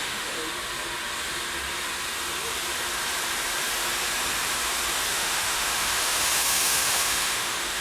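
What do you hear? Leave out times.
NGG16 Garratt steam locomotive No. 87 starting away: a steady hiss of escaping steam, with four loud chuffs of exhaust that come closer together as the engine gets moving.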